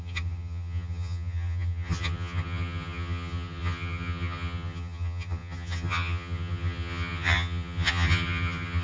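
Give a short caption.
Wind buffeting a body-worn action camera's microphone while riding fast over snow.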